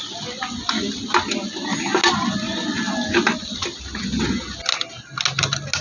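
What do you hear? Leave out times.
Thin aluminium soda-can metal clicking and crinkling as a cut can is pressed and handled. A few scattered sharp clicks.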